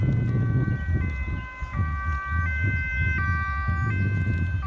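Dutch two-tone emergency siren on an approaching fire service vehicle, switching between its high and low tone about every 0.7 seconds, with a low rumble underneath.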